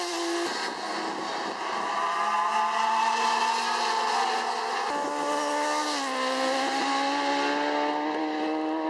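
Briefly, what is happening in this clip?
Racing motorcycles at full throttle on a road course, engine pitch climbing hard and dropping sharply at each upshift, several times over.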